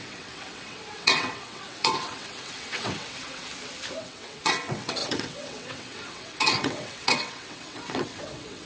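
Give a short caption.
Metal spatula stirring pounded cassava leaves in an aluminium wok, scraping and striking the pan in sharp ringing clanks, several in quick pairs. A steady frying sizzle runs underneath.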